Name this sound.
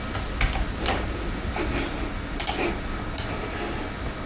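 computer mouse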